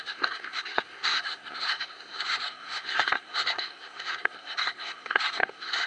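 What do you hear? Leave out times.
Footsteps crunching and scuffing on dry grass and leaf litter, with rustling close to the microphone, in quick, irregular scrapes and a few sharp clicks.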